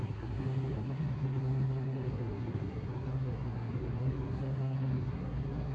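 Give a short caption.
A Washington Metro railcar standing at an underground platform, its air-conditioning and onboard equipment giving a steady hum with a low tone over a rushing noise.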